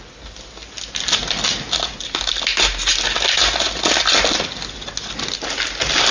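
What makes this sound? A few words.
trading cards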